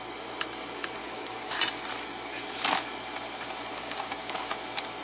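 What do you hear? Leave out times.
Scattered light clicks and taps of a lock and small metal tools being handled in a bench vise.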